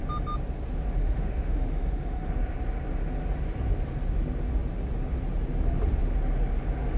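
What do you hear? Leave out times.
Cab noise of a 1-ton truck cruising on the expressway: a steady low rumble of engine, tyres and road.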